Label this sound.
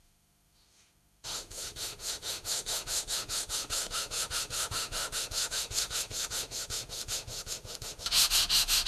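hand sanding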